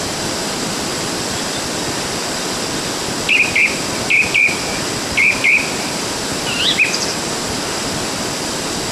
Birds in the hedges. - Penketh
Birds twittering in the hedges and trees that line the farmers path.